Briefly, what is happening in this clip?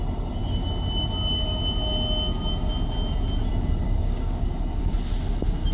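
Loaded double-deck car-carrier freight wagons rolling past at steady speed, their wheels rumbling on the rail, with thin high wheel squeals at times.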